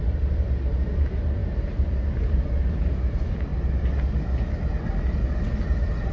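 Steady low rumble of city street traffic, with a faint, even hum and a few scattered light clicks.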